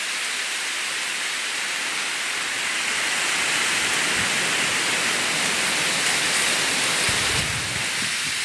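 Steady hiss of rain falling on the trees and grass, swelling slightly midway, with a brief low thump about seven seconds in.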